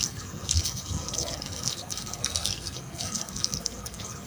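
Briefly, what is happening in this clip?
Cooked rice being squeezed and mixed by hand into soupy masoor dal, a run of irregular wet squelches and small crackles.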